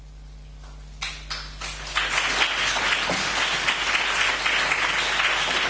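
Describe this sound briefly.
Audience applauding.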